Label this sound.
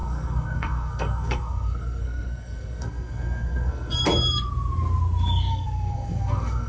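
siren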